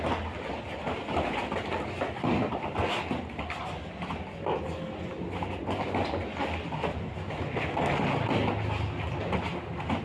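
Bare feet stepping and stamping on foam training mats, with body thuds and gi fabric rustling, as two judo-style players grip-fight standing. Several sharp thumps come through, the loudest about two and a half seconds in and again around eight seconds, over a steady low hum.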